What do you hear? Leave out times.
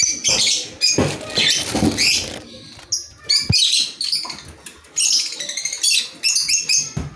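A colony of lovebirds chattering with dense, rapid, high-pitched squeaky chirps, with a few short knocks in between.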